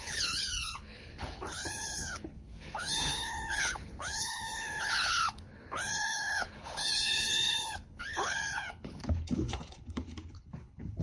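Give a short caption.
Two 48-day-old kittens meowing from hunger: about eleven high, arched meows in quick succession.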